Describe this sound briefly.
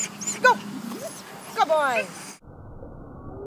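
A dog whining.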